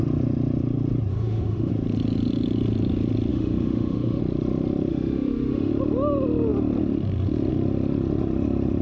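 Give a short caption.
Viar 150SF R pitbike engine running under the rider.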